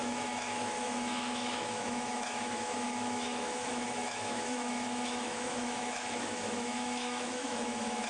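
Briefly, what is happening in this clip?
Metalworking machines running in a factory workshop: a steady motor hum with a constant whine.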